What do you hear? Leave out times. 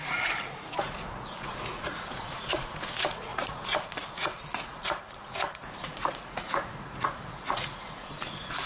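Knife chopping on a wooden cutting board.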